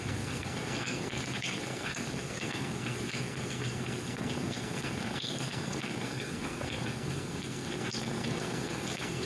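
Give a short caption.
A person chewing a bite of pan-fried rice-noodle egg pancake with pork chop close to the microphone: faint, irregular mouth clicks and smacks.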